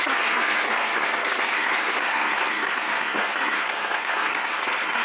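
An audience applauding: dense, steady clapping that gradually fades.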